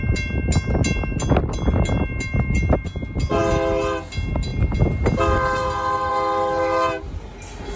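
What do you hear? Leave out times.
A WCH mechanical crossing bell rings at a steady, even beat.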